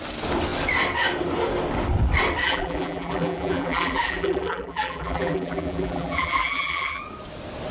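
Hand-built intonarumori-style noise intoner, a wooden box with a metal horn, sounding over a rough grinding rumble. It gives about five short, raspy, pitched squeals, and the last, near the end, is the longest.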